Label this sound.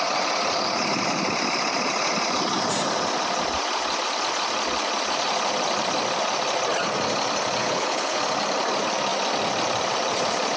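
diesel engine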